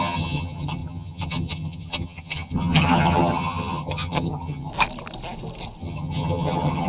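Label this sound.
water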